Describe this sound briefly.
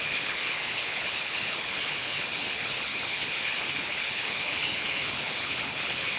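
Handheld angle grinder running at full speed, its abrasive disc grinding the cutting edge of a steel lawnmower blade clamped in a vise: a steady high whine with a grinding rasp.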